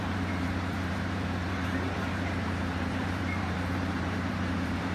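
Diesel engines of a Taiwan Railway DR3000 diesel multiple unit idling steadily as the train stands at the platform: an even low hum with no change in pitch.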